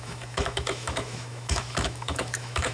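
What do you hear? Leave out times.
Typing on a computer keyboard: quick runs of keystroke clicks in short bursts with brief pauses between them, over a steady low hum.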